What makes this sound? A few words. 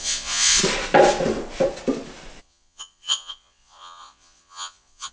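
power drill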